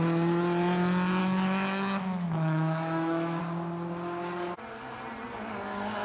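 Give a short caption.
Historic rally cars driven hard through tight bends.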